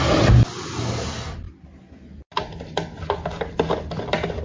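Cardboard packaging sliding apart: a long rasping hiss of card rubbing on card, with a thump about half a second in. After a short gap comes a run of small irregular clicks and ticks as a screw is worked out of a plastic mounting bracket on a foam base.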